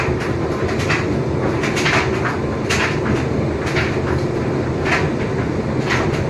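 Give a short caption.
LG front-loading washing machine running a wash cycle.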